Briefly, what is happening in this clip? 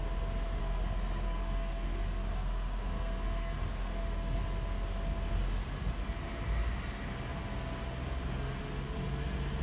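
SA136 diesel multiple unit idling with a steady drone, its engine note rising as it starts to move off.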